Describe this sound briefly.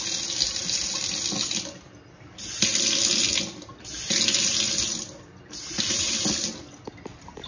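Water from a newly installed Crea touch-on kitchen faucet's pull-out spray head pouring into a stainless steel sink.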